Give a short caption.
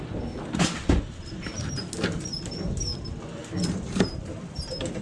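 Low steady drone of the boat's machinery, with knocks and scrapes as a snapper is spiked and cut with a knife on a plastic box lid.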